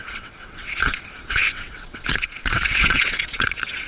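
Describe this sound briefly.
Dry, dead grass crunching and scraping against a GoPro worn by a cat as it pushes through the grass.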